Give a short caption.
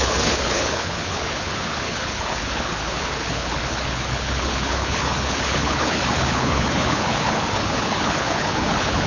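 Aquarama Stargate S4 rollover car wash at work: rotating brushes scrubbing and water spraying over a car, with a low motor hum.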